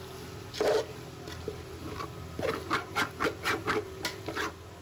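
Metal spatula scraping and stirring chicken and chopped vegetables in an aluminium pot: one stroke about a second in, then a quick run of about seven strokes in the second half.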